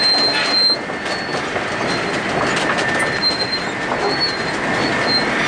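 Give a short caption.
Steam-driven sawmill drive machinery running: belts, pulleys, chains and gearing clattering.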